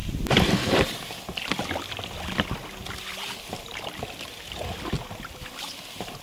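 Oars rowing an inflatable boat: irregular knocks and clicks of the oars working in their oarlocks, with a louder rush of noise about half a second in.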